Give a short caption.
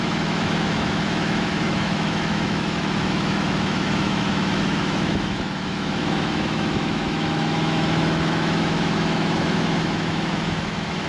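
1937 Ford's 59AB flathead V8 running through straight pipes, heard from inside the cab as the car cruises at a steady speed, its note dipping and rising slightly.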